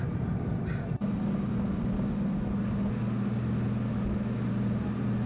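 Motorboat engine running steadily under way, a continuous low drone with a brief break about half a second in.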